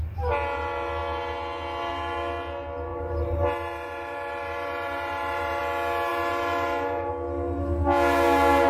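Air horn of a Norfolk Southern diesel freight locomotive sounding long blasts, several notes at once, over the low rumble of the locomotives' engines. A new blast begins about three and a half seconds in, and a louder one comes near the end.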